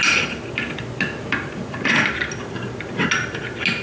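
Scattered light metallic clicks and clinks from the barrel collar and barrel of an LWRCI SMG45 being handled and fitted back into the upper receiver. Two sharper clinks stand out, about a quarter second and about two seconds in.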